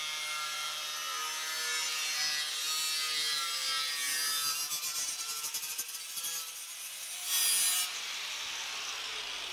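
Power tool cutting or grinding sheet metal: a steady rasping noise with a faint whine that drifts in pitch, louder for a moment about seven and a half seconds in.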